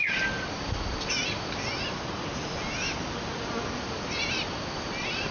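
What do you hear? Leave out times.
Common ioras (sirtu) calling at a trap cage.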